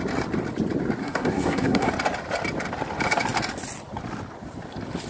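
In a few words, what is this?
toy lawnmower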